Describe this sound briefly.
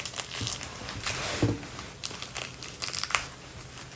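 Clear plastic film crinkling faintly as it is handled, folded and tied around a cloth-wrapped pad.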